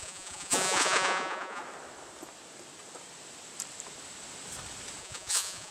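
Remington 870 Express 12-gauge pump-action shotgun firing a single shot about half a second in; the blast echoes away for about a second. A short sharp clack follows near the end.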